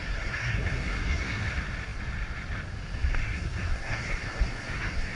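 Wind buffeting the microphone with a low rumble over a steady hiss of surf, and one brief knock about three seconds in.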